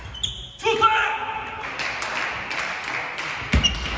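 Table tennis ball clicks off bats and table with a short ringing ping as the rally ends. About a second in comes a loud shout from a player, then clapping and cheering from spectators in the hall.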